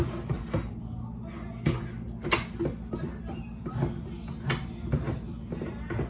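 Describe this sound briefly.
Hand-held manual can opener worked around a small can of green chilies.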